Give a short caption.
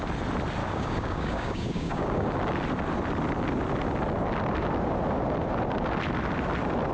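Wind rushing over a GoPro's microphone on a fast road-bike descent: a loud, steady rush.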